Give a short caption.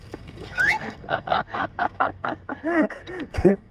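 A person's voice in short, quick bursts of sound with a quick even run of syllables, not picked up as words.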